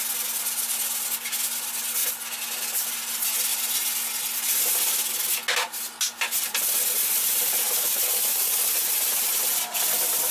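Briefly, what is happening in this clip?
Car hood being block-sanded by hand with 180-grit sandpaper over old paint and body-filler patches: steady sandpaper strokes with brief pauses between them, over a low steady hum.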